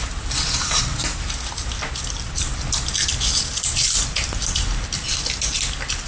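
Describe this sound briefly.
A small dog biting and chewing a piece of apple.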